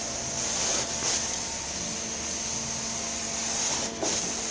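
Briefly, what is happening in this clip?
Steam cleaner jetting steam from a floor wand onto carpet: a steady hiss over a constant machine hum, the hiss swelling several times as the wand is worked.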